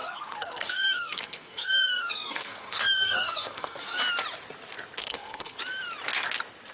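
A month-old Maine Coon kitten mewing over and over, high-pitched, about once a second, each cry falling in pitch at its end. The owner takes the crying as a plea for more food or attention, though it has just been fed.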